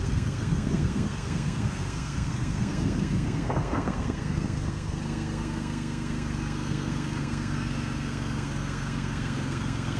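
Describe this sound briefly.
Steady engine and road noise from a vehicle driving along a road, with louder rushing stretches early on and a steadier hum later.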